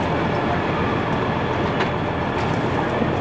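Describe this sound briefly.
Fire engine's diesel engine and fire pump running steadily at raised revs while pumping water to the hose lines: a loud, even mechanical rush that does not let up, with faint steady high whining tones.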